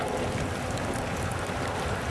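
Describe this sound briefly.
Brush fire crackling: a dense patter of small pops over a steady hiss.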